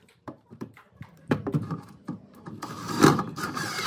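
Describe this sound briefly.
Cordless drill/driver running in several short bursts to drive screws into a wooden cabinet, with knocks and clicks of wood and hardware being handled between the bursts.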